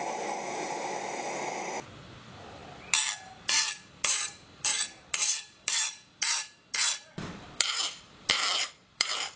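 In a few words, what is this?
gas torch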